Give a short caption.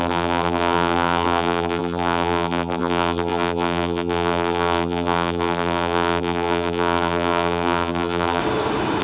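Electric-hauled AC superfast express passenger train pulling slowly out of a station, its coaches rolling past on the track with a steady rumble and a steady hum.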